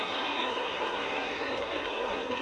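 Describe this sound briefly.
Video projector running: a steady, even fan noise with a faint low hum that starts suddenly.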